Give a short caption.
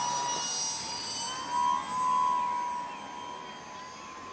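Electric motor and propeller of a Hacker Venus 3D RC aerobatic plane in flight.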